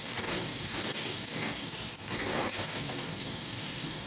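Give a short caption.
Food sizzling steadily in a frying pan on the stove.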